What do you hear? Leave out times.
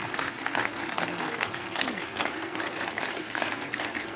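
A crowd clapping steadily and continuously, many hands at once, with voices mixed in.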